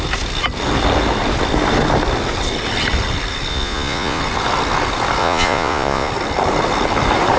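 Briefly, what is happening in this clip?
Fat bike rolling along a snow trail: steady noise from the wide tyres on snow and wind on the microphone, a low rumbling hiss. A few sharp clicks stand out.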